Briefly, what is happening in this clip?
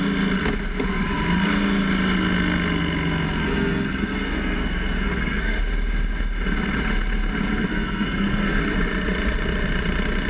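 BMW R1200GS motorcycle's flat-twin engine running under way, heard from on board with steady wind and road noise. The engine note drops a few times as the rider rolls off the throttle.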